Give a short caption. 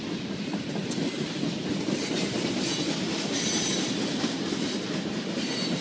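Union Pacific freight cars, tank cars and covered hoppers, rolling past with a steady rumble of steel wheels on rail and a clickety-clack over the rail joints. Short high-pitched wheel squeals come through now and then.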